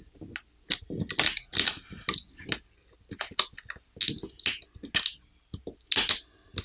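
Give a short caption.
Battery pull-tab adhesive being pulled out from under a smartphone's pouch battery: irregular small crackles and clicks of the stretching, peeling tape as the battery is eased off its adhesive.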